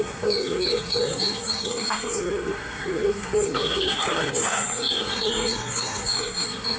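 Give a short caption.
Background birdsong.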